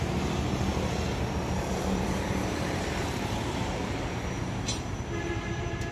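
Kubota L3001 tractor's diesel engine idling steadily, with a sharp click about four and a half seconds in.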